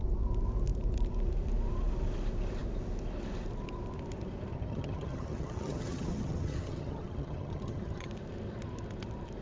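A deep low boom that opens into a heavy low rumble, slowly fading, with a faint steady tone held above it and a small swell about two-thirds of the way through.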